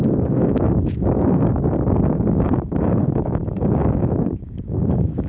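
Wind buffeting the microphone, a dense low rumble that eases about four and a half seconds in.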